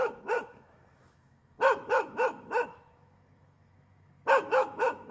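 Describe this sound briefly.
A dog barking over and over in quick runs of two to four barks.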